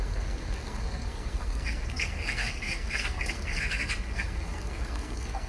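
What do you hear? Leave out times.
A shallow pebbly stream trickling steadily, with a steady low rumble underneath. A bird calls over it in several bouts of rapid chattering.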